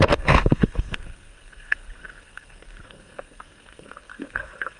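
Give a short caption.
Underwater reef ambience: a steady hiss with scattered sharp clicks and crackles.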